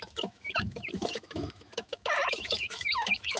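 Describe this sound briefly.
Francolin chicks making short clucking calls while pecking and scrabbling at a clump of food and soil in a metal basin, with many small irregular clicks and scratches.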